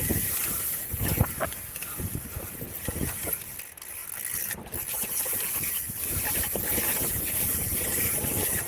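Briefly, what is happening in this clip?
Mountain bike ridden fast down a dirt singletrack: wind rushing over the camera's microphone, with the tyres on dirt and the bike rattling over bumps.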